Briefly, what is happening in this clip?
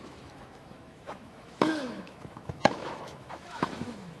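Grass-court tennis rally.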